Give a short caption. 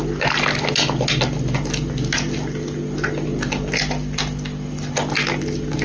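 Bars of soap being rubbed and squeezed between wet hands in a basin of soapy water: a run of small wet squelching and crackling clicks from the lather.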